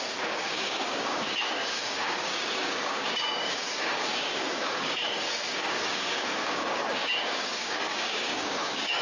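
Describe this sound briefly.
Granule packing machine (a Zengran VFS5000FS vertical form-fill-seal bagger) running, with a steady mechanical clatter. Knocks and clinks repeat at a regular rate as it cycles through bags.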